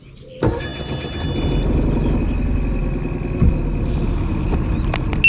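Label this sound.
boat motor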